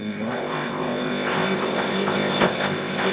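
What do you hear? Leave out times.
Bosch WAB28220 front-loading washing machine tumbling its drum.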